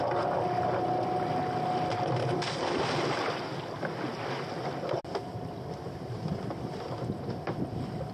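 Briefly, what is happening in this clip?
Small open boat under way on its outboard motor at low speed, a steady hum over water noise.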